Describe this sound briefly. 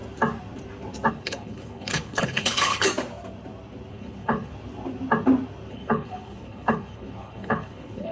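Bar video slot machine playing as its reels spin.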